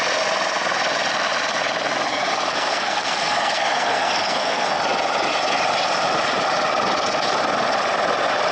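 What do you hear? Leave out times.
Eurocopter EC120 Colibri helicopter hovering low over the ground, its single turboshaft engine whining and its main rotor thudding steadily.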